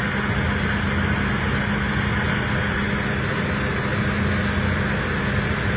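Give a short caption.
Steady hum of fairground machinery, a constant low drone with a noisy hiss above it that does not change.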